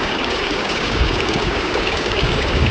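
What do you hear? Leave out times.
Shallow mountain stream rushing over flat stones right at the microphone: a loud, steady splashing wash, with a few deeper surges.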